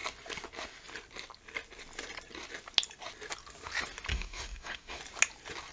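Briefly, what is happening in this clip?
Close-miked crunching and chewing of chocolate-covered potato chips.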